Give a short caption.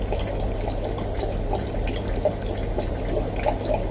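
Aquarium water trickling and bubbling steadily, with many small pops and drips over a constant low hum.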